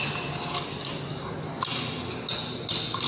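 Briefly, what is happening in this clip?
Glass stirring rod clinking and scraping against the inside of a small glass beaker in quick, irregular taps, stirring a phenol–formaldehyde resin mixture.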